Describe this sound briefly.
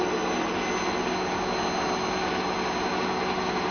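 Bernardo Profi 550 WQV mini metal lathe's 750-watt motor and spindle running unloaded on its first run, near its top speed of about 950 RPM in the low range: a steady whine with several high tones.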